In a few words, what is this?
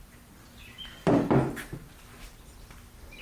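climbing stick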